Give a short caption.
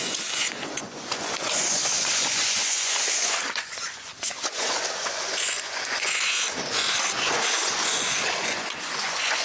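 Skateboard wheels rolling over rough concrete, with scattered sharp clacks and knocks of the board hitting the ground and ledge.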